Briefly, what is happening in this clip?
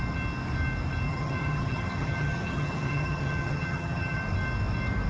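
Distant train approaching: a steady low rumble.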